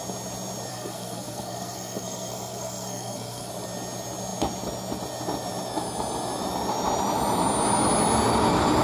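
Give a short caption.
KingTech K45G4+ model jet turbine starting up in the airframe.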